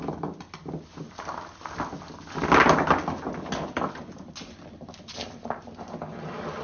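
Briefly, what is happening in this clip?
Rough geodes tipped out of a cloth jacket and set down on a concrete floor: a run of irregular heavy thunks of rock on concrete.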